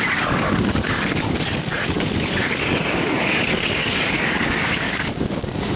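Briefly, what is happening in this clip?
Wind buffeting the microphone of a camera moving fast downhill, with the scrape of edges on packed snow swelling and fading through each turn.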